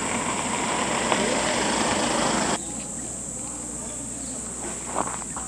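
Woodland ambience with a steady high-pitched hiss. A louder rustling noise cuts off suddenly about three seconds in, followed by faint scratches and rustles in dry leaf litter where a Eurasian red squirrel is digging.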